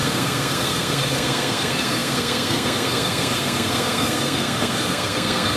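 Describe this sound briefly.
Large Mattison surface grinder running under power: a steady mechanical whir and hum, with three brief dips in level.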